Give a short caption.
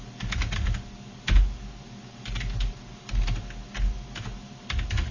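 Typing on a computer keyboard: runs of keystrokes with short pauses between them.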